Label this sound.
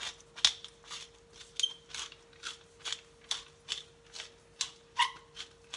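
pepper mill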